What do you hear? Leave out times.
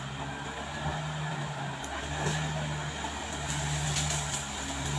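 Caterpillar D6R XL crawler dozer's diesel engine working under load as the blade pushes soil and brush.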